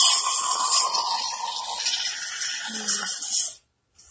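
Aerosol can of whipped cream sprayed straight into the mouth: a loud hiss for about half a second, then a weaker, uneven hiss that stops about three and a half seconds in, the can nearly empty.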